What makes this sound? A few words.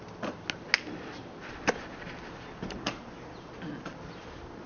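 train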